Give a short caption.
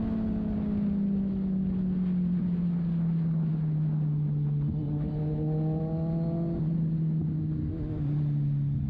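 Kawasaki Z1000 inline-four engine and exhaust heard from the rider's seat while riding. The revs sink slowly as the bike rolls off the throttle.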